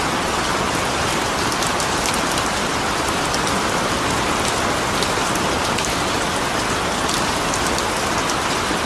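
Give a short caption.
Steady rain noise with scattered drop ticks, an even wash that stays level throughout: a rain track of the kind used to cover the affirmations in a subliminal recording.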